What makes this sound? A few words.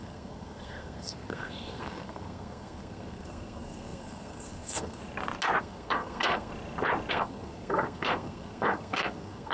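tapping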